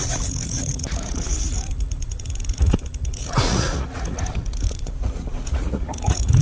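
Spinning reel being cranked, its gears giving runs of fast, even clicks, while a hooked barramundi is reeled in. There is a sharp knock about two and a half seconds in.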